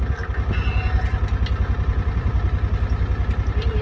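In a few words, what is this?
vehicle engine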